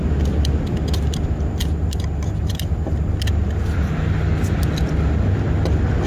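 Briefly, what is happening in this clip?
Scissors snipping through sea mustard (miyeok) stalks and frilly sporophylls, giving short sharp clicks at irregular intervals, over a steady low rumble.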